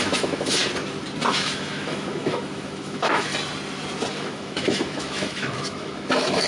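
Scattered light clicks and taps of tools and small parts being handled on a workbench, with a faint steady hum underneath.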